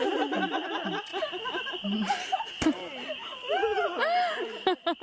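A small group of people laughing, whooping and calling out together, over a steady high-pitched drone. A single sharp knock sounds about three seconds in.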